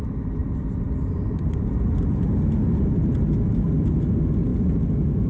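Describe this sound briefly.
Cabin noise of a Boeing 737 MAX 9 taxiing: a steady low rumble from its CFM LEAP-1B engines and rolling gear, heard inside the cabin.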